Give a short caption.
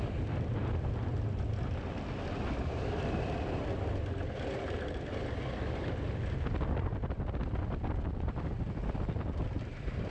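Kawasaki Versys 650's parallel-twin engine running steadily as the motorcycle rides a loose gravel trail, with wind noise on the microphone.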